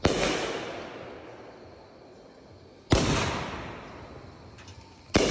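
Aerial firework shells with gold nishiki (brocade) stars bursting three times, about two and a half seconds apart; each sharp bang trails off over a second or two.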